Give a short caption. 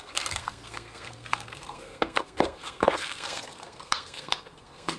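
Potting and planting handling noise: a plastic bag crinkling and coarse granules pouring and rattling into plastic planter boxes, with gloved hands rustling through potting soil and plants.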